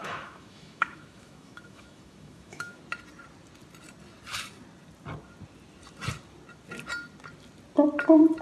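A meat cleaver knocking and clinking a few times at irregular intervals as it chops through raw chicken on a board. From about seven and a half seconds in, a woman hums a tune.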